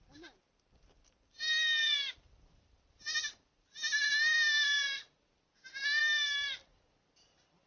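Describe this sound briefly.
Newborn goat kids bleating over and over, about ten high, wavering cries with short pauses between them.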